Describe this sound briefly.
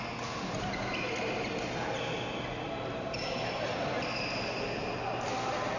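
Badminton doubles rally in a large echoing indoor hall: rackets strike the shuttlecock again and again, with short high squeaks of court shoes, background voices from players around the hall, and a steady low hum.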